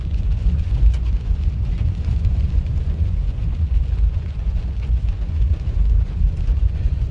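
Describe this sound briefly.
Car driving slowly on a wet dirt road, heard from inside the cabin: a steady low rumble of tyres on the road.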